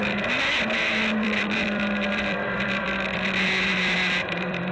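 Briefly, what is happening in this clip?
Sport motorcycle's engine running hard on track, heard from an onboard camera: loud and continuous, its pitch rising and falling as the bike accelerates and slows through corners.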